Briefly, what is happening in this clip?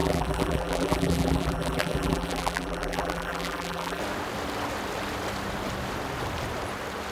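Rushing river water with wind buffeting the microphone.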